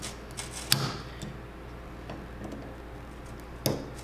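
Metallic clicks of snap ring pliers working the small snap ring on a steel front axle shaft, with a sharp click about a second in and another near the end, and faint ticks between.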